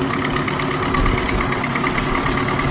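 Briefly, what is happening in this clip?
Small outboard motor idling steadily.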